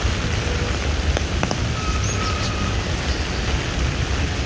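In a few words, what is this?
rain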